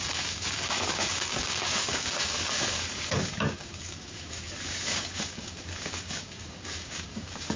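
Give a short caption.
Bubble wrap being handled and pulled off a plush toy.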